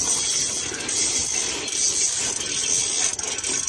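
Fishing reel being cranked with a soft, irregular mechanical clicking as a hooked whitefish is reeled in.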